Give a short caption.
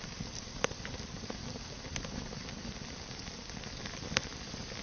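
Firewood burning in an open-fronted metal drum stove.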